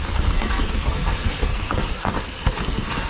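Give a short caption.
Mountain bike riding down a dirt trail: tyres rolling over the ground with irregular knocks and rattles of the bike over bumps, over a steady low rumble.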